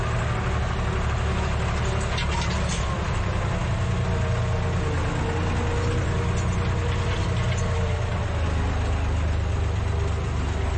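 Farm tractor's diesel engine running steadily under load while pulling a disc harrow, heard from inside the cab, with a few light rattles about two to three seconds in.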